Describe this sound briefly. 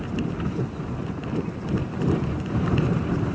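BMW roadster driving slowly over a cobblestone street, heard from inside the car: an uneven rumble of tyres on stone, with small knocks from the bumps, over the engine.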